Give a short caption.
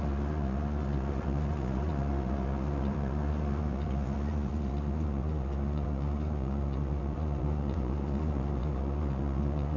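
Semi-truck cruising at highway speed, heard from inside the cab: a steady low engine drone with a few held tones, mixed with road and wind noise.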